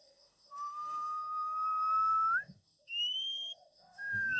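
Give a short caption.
Oriental magpie-robin singing while held in the hand.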